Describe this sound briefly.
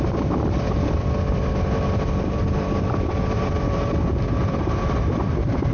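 Scooter under way: wind buffeting the microphone over the steady drone of the engine, whose pitch drifts gently up and down.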